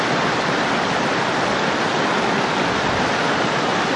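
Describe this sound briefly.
River water rushing over rocks in a small rapid, a steady, even rush.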